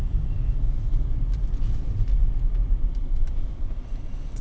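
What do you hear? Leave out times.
Steady low rumble of a car being driven, heard from inside the cabin.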